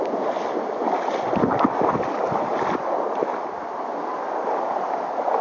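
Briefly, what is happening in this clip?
Shallow river current rushing and gurgling over rocks, with uneven splashing where it breaks around a wading angler's legs.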